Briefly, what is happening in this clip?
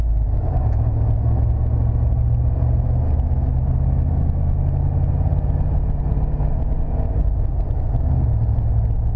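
1995 Chevrolet C/K 1500 pickup driving along a road, heard from inside the cab: a steady engine and road rumble.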